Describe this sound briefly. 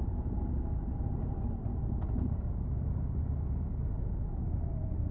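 Harley-Davidson Road King's V-twin engine running at cruising speed, heard from the rider's seat.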